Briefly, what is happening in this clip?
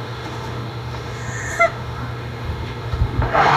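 Chickens calling.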